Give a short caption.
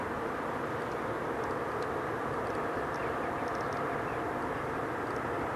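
Boeing 747-8F freighter on final approach, its four GEnx-2B turbofans heard as a steady rushing drone that grows slowly louder as the jet comes nearer.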